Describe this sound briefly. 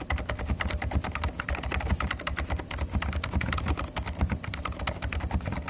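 Continuous fast typing on a Thinkway Tauche.T 301 mechanical keyboard fitted with Peach Soda silent linear switches: faint, very quiet keystrokes in a dense run.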